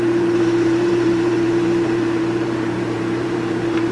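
Steady electrical hum holding one pitch, with a weaker lower hum and a constant even hiss underneath.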